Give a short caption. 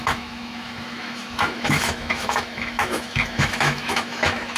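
Irregular plastic clicks and knocks as the black plastic disc tray and loading mechanism of a Hinari DP1 CD player is handled and pushed into its seat.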